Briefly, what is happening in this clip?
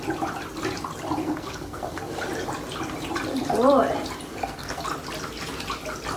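Handheld shower head running, spraying water steadily onto a cockatoo's feathers in a bathtub.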